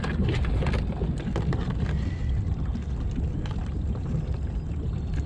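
Crab net being hauled in over the side of a small boat: scattered clicks and rustles of the net and its line against the hull, most in the first second or two, over a steady low rumble.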